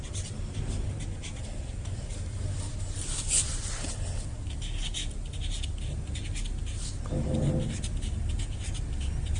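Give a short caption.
A pen scratching on paper in many short strokes as numbers are written, over a low steady hum.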